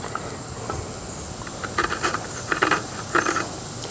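A dull knife blade scraping shavings off a stick of fatwood: three short scrapes in the second half.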